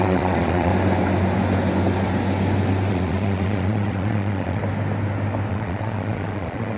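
A steady low mechanical hum, like an engine or large machine running, over a broad rushing noise, slowly growing fainter.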